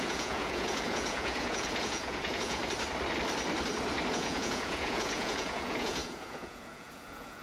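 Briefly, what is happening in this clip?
Diesel-hauled passenger train passing close at speed: a loud rush of wheels and coaches with a rhythmic clickety-clack of wheels over rail joints.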